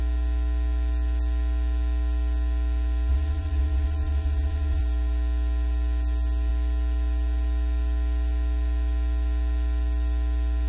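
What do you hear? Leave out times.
Steady low electrical mains hum with several fainter steady tones above it, unchanging and with nothing else heard over it.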